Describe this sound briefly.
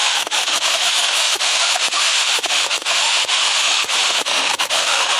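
Fireworks display: a dense, continuous crackle of many small reports at a steady loud level, without pause.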